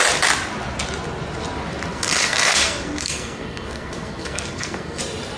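Fabric abacus bag and case being handled and opened: a short rasping, rustling burst at the start and a louder one about two and a half seconds in, then faint small handling clicks.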